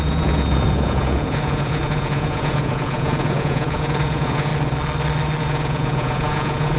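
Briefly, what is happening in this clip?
Quadcopter's electric motors and propellers humming steadily, heard from a camera mounted on the airframe, with a faint high-pitched whine above the hum.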